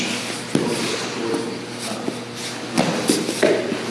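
Two grapplers in gis moving on a mat: cloth rustling and bodies shifting, with three short sharp thumps, the loudest a little after three and a half seconds in.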